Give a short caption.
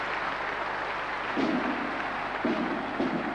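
Large arena audience applauding steadily.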